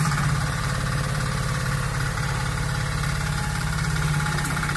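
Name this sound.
excavator engine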